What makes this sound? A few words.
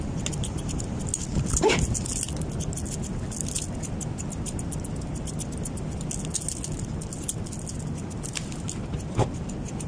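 scissors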